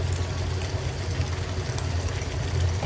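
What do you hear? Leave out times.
Chilli sauce simmering in a wok, a steady bubbling hiss over a constant low hum, with a few faint soft taps as raw chicken pieces go into the liquid.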